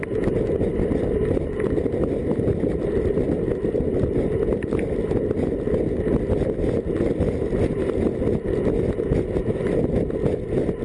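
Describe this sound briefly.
Wind rushing over an action camera's microphone on a fast bicycle descent at 30–45 km/h: a loud, steady low roar with no breaks.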